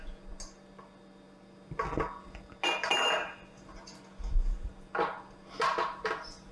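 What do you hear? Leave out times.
Spatula scraping and knocking around a stainless steel bowl while a thick, softened cream cheese mixture is stirred, in irregular strokes.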